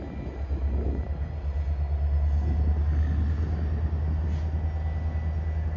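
Canadian Pacific EMD SD70ACu diesel locomotive running as it slowly approaches: a steady low engine drone that grows a little louder, with a second low hum joining about one and a half seconds in.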